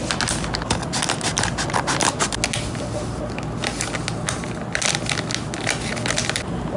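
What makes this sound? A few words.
sachet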